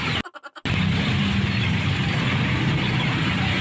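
Steady, loud background noise with a low hum underneath, cutting out briefly about half a second in.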